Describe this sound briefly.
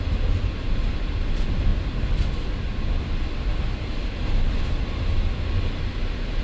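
JR Shikoku KiHa 54 diesel railcar running at a steady speed of about 56 km/h, heard inside the passenger cabin. Its twin Niigata DMF13HS diesel engines and the wheels on the rails make a loud, steady, deep rumble, with a few faint clicks.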